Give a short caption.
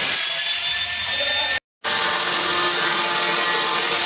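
Handheld angle grinder with a cutting disc cutting through a stair tile.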